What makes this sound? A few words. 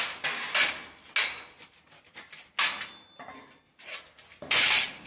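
hammer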